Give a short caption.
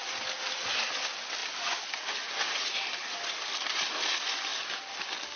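Dry corn stalks, leaves and husks rustling and crackling as ears of corn are picked and handled by hand: a dense, irregular crackle throughout.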